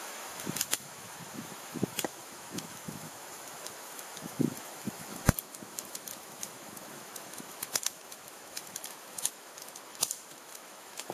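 Campfire of split sticks crackling, with irregular sharp pops and snaps over a steady hiss. A few soft low thumps come in the first half.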